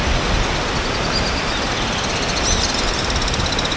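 Wind rumbling and buffeting on the microphone. About two seconds in, a faint high-pitched rapid trill joins.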